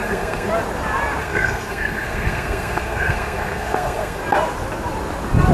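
A single sharp crack of a tennis ball struck by a racket about two-thirds of the way in, over a background of repeated short bird calls. A dull low thump follows near the end.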